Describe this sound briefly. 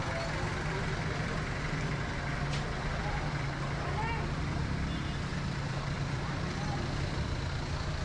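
Street traffic noise with a motor vehicle engine running steadily as a low hum, and passers-by talking intermittently.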